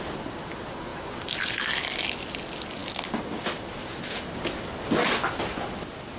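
Small handling noises from a chocolate-making kit: soft clicks, taps and rustles of plastic chocolate pens and mould pieces, in three or four short bunches, the loudest a little after four and a half seconds in.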